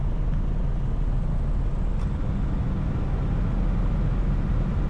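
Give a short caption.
A car driving through city traffic: a steady low rumble of engine and tyre noise on the road.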